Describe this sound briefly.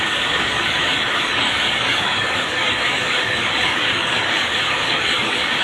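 Cord-making machines running, their spinning yarn carriers, spools and chain drives making a dense, steady mechanical rattle.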